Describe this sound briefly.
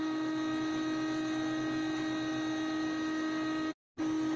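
Sawmill machinery running steadily: a Cleereman Lumber Pro thin-kerf band mill and its feed rollers, giving a constant motor hum and whine over a steady mechanical rush.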